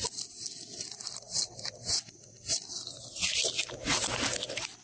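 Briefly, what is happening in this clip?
Hands squishing, pressing and stretching glossy slime: irregular sticky clicks and crackles, some coming in quick clusters.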